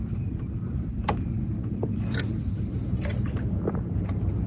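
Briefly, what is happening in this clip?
Low, steady motor hum of a small fishing boat.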